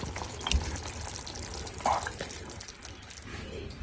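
Paneer curry gravy being ladled from the pan into a serving bowl: faint soft drips of gravy, with a couple of light clicks from the ladle near the start and about half a second in.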